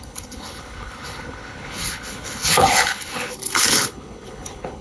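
Dry onion skin crackling and tearing as it is peeled from a white onion with a knife, in two brief bursts about a second apart around the middle.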